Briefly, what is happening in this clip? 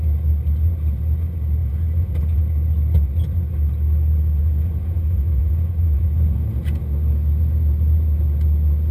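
Opel Mokka Dakar rally car's engine idling while the car stands still, heard from inside the cabin as a steady deep rumble.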